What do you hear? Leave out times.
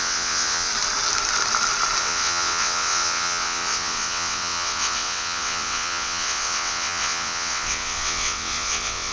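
Eggs frying in oil in a nonstick wok among sautéed greens and onion: a steady, high sizzle that slowly grows quieter.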